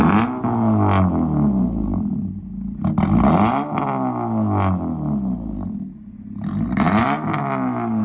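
A 2009 Honda Civic's four-cylinder engine running through a straight-piped exhaust (muffler removed, 6-inch tip), revved in three blips while parked. Each time the note climbs and falls back toward idle: at the start, about three and a half seconds in, and about seven seconds in.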